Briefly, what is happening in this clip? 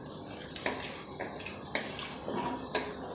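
Whole spices (small cardamom, cinnamon and dried red chillies) sizzling in hot mustard oil in a kadai, a steady hiss with scattered crackles: the tempering (phoron) step. A wooden spatula stirs through the oil, with a few knocks and scrapes against the pan.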